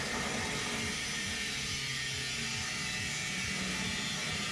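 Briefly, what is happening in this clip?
A power tool cutting through rusted car-body sheet metal, running steadily with a loud hiss.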